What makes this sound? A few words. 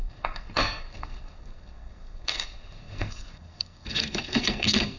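metal chain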